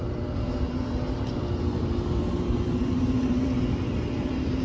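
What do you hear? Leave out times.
Outdoor air-conditioner condenser units running: a steady mechanical hum over a low rumble.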